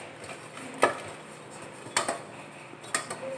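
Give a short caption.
Metal cake tin being greased by hand with oil.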